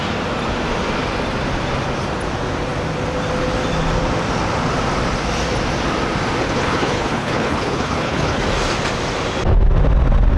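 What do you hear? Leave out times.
Heavy diesel trucks and traffic rolling past at low speed: a steady engine rumble over road noise.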